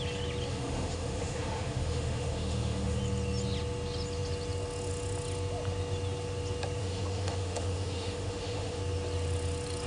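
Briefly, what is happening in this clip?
Outdoor bush ambience: scattered small bird chirps over a steady low rumble and a constant hum.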